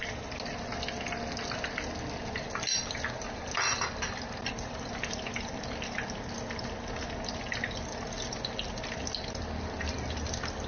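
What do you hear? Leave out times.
Egg-coated eggplant frying in hot oil in a pan.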